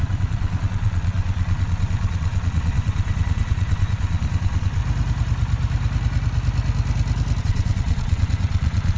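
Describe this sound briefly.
Triumph Bonneville T120's 1200 cc parallel-twin engine idling steadily through a de-catted TEC full exhaust system.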